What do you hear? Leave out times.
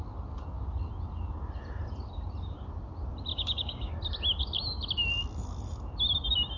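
Small birds chirping and singing in short repeated phrases throughout, over a steady low rumble.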